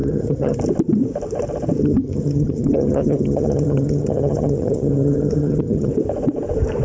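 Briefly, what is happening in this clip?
Muffled underwater rushing and gurgling of water against a camera held below the surface, dense and low, with many small clicks and knocks throughout.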